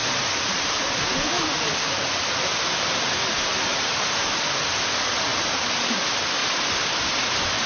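Steady rush of running water, as from a waterfall or fast stream, with faint voices underneath.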